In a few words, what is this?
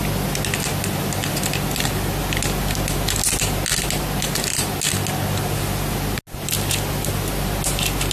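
action figure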